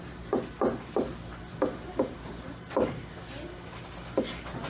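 Pen tapping against an interactive whiteboard as numbers are written on it: about seven sharp, irregularly spaced taps.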